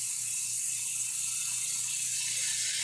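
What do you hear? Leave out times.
Airbrush spraying paint in a continuous hiss of air, with a low steady hum underneath.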